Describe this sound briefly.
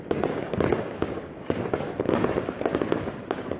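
Many fireworks going off at once around the houses.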